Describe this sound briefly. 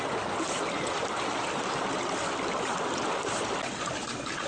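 Stream water rushing over rocks, a steady rush that steps abruptly in level.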